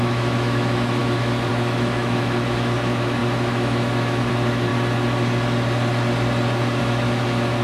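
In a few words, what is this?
TIG welder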